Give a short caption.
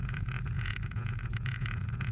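Steady rush of wind and tyre noise on asphalt, picked up by an action camera on a road bike riding at speed.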